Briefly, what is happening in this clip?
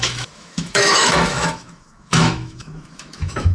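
Metal work with tools.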